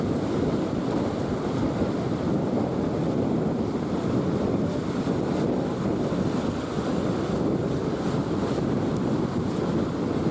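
Strong wind buffeting the microphone over the steady wash of rough surf breaking on rocks.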